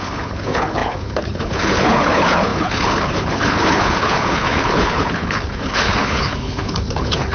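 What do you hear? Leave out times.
Rustling and clattering of empty plastic bottles and aluminium drink cans being handled in crates and a plastic bag and pushed into reverse vending machines: a continuous rustle with many small knocks and clicks.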